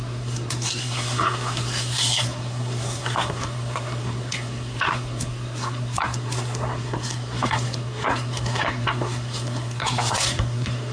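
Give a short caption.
Pages of a large paperback comic book being turned and handled: scattered paper swishes and soft taps against a wooden table, over a steady low hum.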